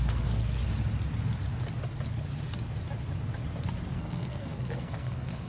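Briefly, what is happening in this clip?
Steady outdoor background noise: a low wind rumble on the microphone over an even hiss, with a few faint clicks.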